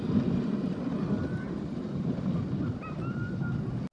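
Dog sled gliding over a packed-snow trail behind a running husky team: a steady rushing noise from the sled and wind on the microphone.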